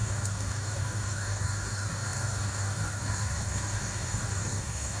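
Chopped onions frying in melted butter in a steel pot on a gas hob, sizzling and bubbling steadily over a constant low hum.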